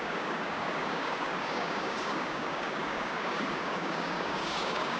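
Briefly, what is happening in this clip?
Creek water running, a steady rushing wash with a few faint brief splashes on top.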